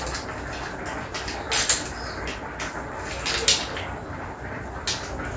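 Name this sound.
air rifle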